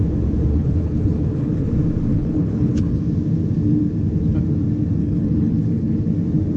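Light aircraft's engine running steadily under the cockpit's rumble as it rolls down the runway slowing on the landing roll-out, with a single sharp click about three seconds in.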